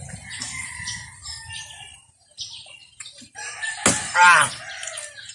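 A sharp knock of a boiled egg cracked against a wooden bench about three and a half seconds in, followed right away by a short, loud rooster crow. Faint bird chirps in the background.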